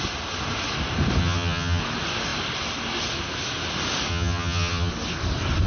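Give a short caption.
Steam locomotive pulling a train of coaches out slowly: steam hiss with slow, spaced exhaust beats, over heavy wind noise on a phone microphone.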